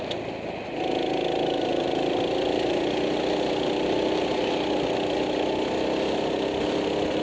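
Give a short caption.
Go-kart engine running hard, heard on board. Its pitch climbs steadily as the kart accelerates and drops each time the driver lifts off for a corner, several times over. Two brief sharp clicks are also heard.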